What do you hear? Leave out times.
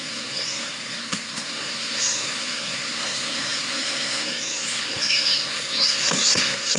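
Outdoor forest ambience: a steady high insect hiss with scattered short bird chirps.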